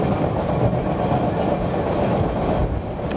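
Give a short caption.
MBTA Orange Line subway train running along the track, heard from inside the car: a steady rumble of wheels on rails.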